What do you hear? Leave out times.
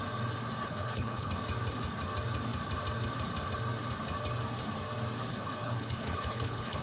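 Electric stand mixer running steadily, its whisk beating egg and sugar batter for a sponge cake, with a constant motor hum and light, quick ticking throughout.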